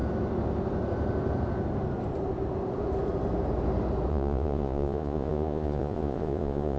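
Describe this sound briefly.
Hino Profia heavy truck's diesel engine and road noise inside the cab while driving, a steady hum throughout.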